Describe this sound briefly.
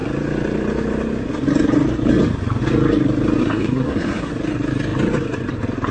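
Off-road motorcycle engine running over a rough rocky trail, its revs rising and falling with the throttle, with stones clattering and scraping under the wheels and the odd sharp knock as the bike hits rocks.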